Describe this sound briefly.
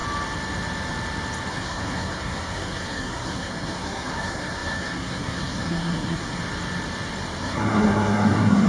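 Diesel engine of a Volvo FL road-rail truck running steadily under a constant hiss.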